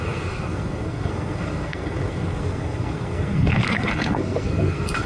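Underwater camera audio on a scuba dive: a steady dull rumble, with a short rush of regulator exhaust bubbles about three and a half seconds in.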